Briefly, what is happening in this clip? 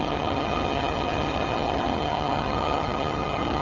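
Horizontal spindle of a Stanko 6A82III milling machine running unloaded at its top speed of 2000 RPM: a steady mechanical whine with several high, even tones over a constant hum.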